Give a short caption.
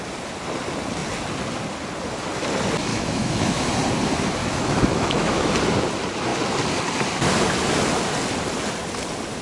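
Small sea waves breaking and washing up over a flat rocky shore.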